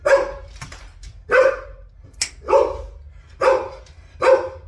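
Dog barking in play, five loud barks about a second apart.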